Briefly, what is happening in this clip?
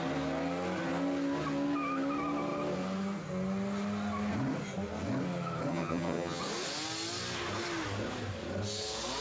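Classic Mini held at high revs in a burnout, its engine note wavering up and down as the front tyres spin and squeal.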